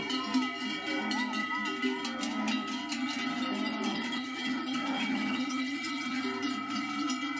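Many large cowbells on a herd of cows clanging as the animals walk, the bells swinging with each step. Their ringing overlaps into a dense, unbroken clatter of different pitches.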